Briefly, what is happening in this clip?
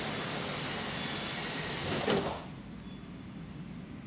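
Metro station platform noise with a steady hum from the waiting 81-760/761 'Oka' train.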